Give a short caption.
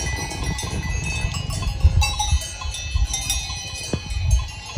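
Cowbells worn by grazing livestock clanking and ringing irregularly and continuously, several bells overlapping, as the animals move and feed. Intermittent low rumbles sit underneath.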